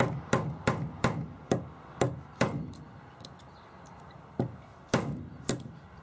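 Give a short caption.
Hammer striking a steel pin punch in bursts of quick, sharp blows, driving the pin out of a Dodge NV4500 shifter stub.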